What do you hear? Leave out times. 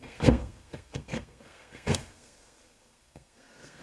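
Scrapes, clicks and taps of a socket box being marked out on a plasterboard wall.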